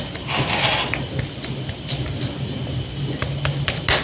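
Soft rustling and light taps of hands pressing breadcrumb-coated kebab mixture into a plastic kebab mould, with a few sharp clicks about four seconds in.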